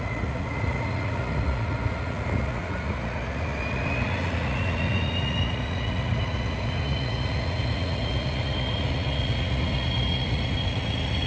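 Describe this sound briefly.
Two DB class 218 diesel-hydraulic locomotives working together, pulling away with a train.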